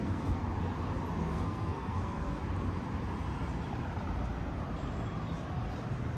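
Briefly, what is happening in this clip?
City road traffic: a steady low rumble of cars passing on nearby streets.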